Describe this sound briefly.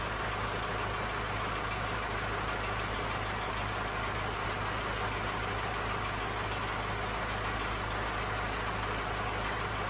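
International TD9 crawler's freshly overhauled gas-start diesel engine running steadily at idle.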